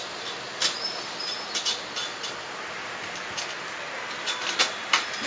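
Scattered light metallic clinks and taps as a pin or bolt is fitted into the stainless-steel tube frame of a pipe salon chair, with a few louder clinks near the end. A steady hiss runs underneath.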